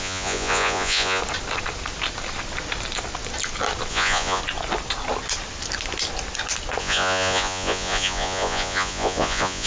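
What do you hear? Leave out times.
Close-miked eating: biting into and chewing curried lobster meat, with many small wet clicks and scattered crunches.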